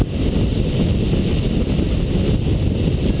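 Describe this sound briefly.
Airflow over a hang glider in flight buffeting the wing-mounted camera's microphone: a steady, low wind rush.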